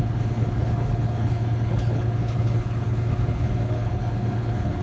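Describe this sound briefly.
Passenger train running, heard from inside the carriage: a steady low hum with a constant higher tone.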